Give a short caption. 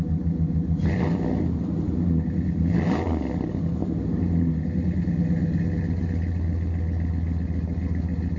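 Exhaust of a 2000 Dodge Ram 1500's 5.9 Magnum V8, breathing through headers and a Jones muffler, heard at the tailpipe.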